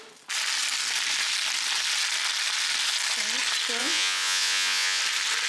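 Raw potato sticks frying in hot oil in a pan: a steady sizzle that starts abruptly about half a second in.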